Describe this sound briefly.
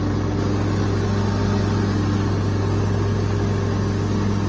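Commercial lawn mower's engine running steadily while cutting grass, a constant low hum with no change in speed.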